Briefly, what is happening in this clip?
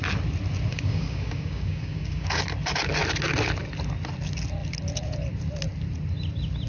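Kitten crunching dry kibble: scattered small clicks.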